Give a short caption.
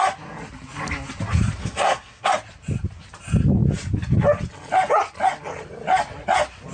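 Dogs play-fighting: a rapid series of short, sharp barks and yips, with lower growling between them.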